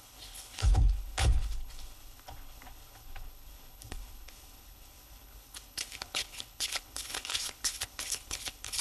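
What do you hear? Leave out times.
A deck of tarot cards being shuffled by hand: a long run of crisp, rapid card clicks.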